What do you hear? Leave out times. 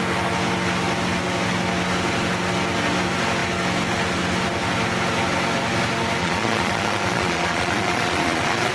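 Airboat engine and propeller running steadily under way.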